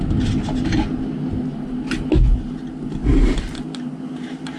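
Metal radio chassis and hand tools handled on a workbench: rustling and scraping, a sharp knock about two seconds in and a thump near the end, over a faint steady low hum.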